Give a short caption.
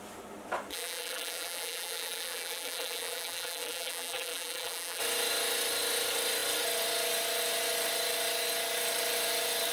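A few sharp metal clicks as a dovetail cutter is tightened into its holder with a hex key.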